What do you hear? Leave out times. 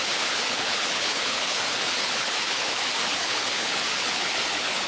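Waterfall pouring into a rocky pool, with water rushing over the rocks: a steady, even rush.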